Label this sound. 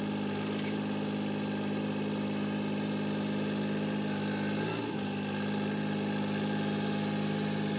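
tractor engine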